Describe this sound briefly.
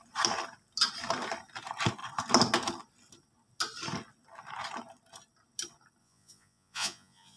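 Metal spatula scraping and clanking against a steel wok in irregular bursts as crabs in a thick sauce are stirred, with a metal pot lid clattering as it is taken off.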